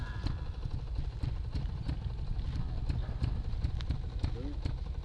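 Trials motorcycle engine idling with an uneven, knocking beat.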